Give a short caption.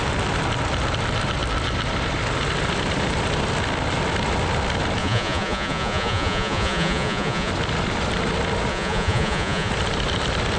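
Racing kart's engine running hard at speed on a dirt oval, heard from a camera mounted on the kart, mixed with heavy wind rush. The noise stays loud and even without a break.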